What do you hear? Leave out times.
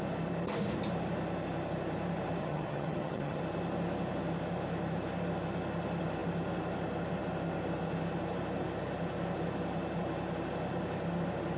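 Compact tractor engine running steadily at an even pitch while it pushes a log.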